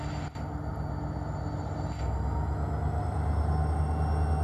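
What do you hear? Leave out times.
WDP4D diesel locomotive (EMD 16-cylinder two-stroke) under hard acceleration.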